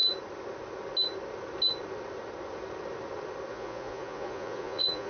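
Siglent SDS1204X-E oscilloscope's front-panel key beeper giving four short, high beeps, one for each softkey press, over a steady low hum.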